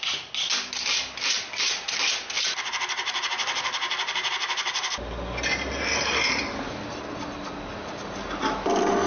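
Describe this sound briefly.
Ash wood cleaver handle being shaped.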